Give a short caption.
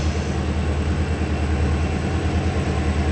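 EMD diesel-electric locomotive approaching with a freight train, its steady low engine drone growing louder as it nears.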